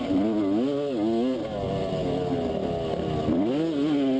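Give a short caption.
Honda CR250 two-stroke single-cylinder motocross engine heard from on board the bike, revving up and down over and over as the rider works the throttle around the track, its pitch rising and falling continually.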